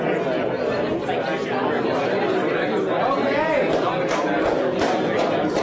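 Indistinct hubbub of many people chatting at once in a lecture hall, overlapping voices with no single speaker standing out. A few sharp clicks come near the end.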